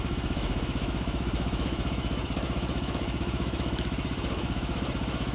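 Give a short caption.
The 14 hp engine of a Woodland Mills HM126 sawmill idling steadily.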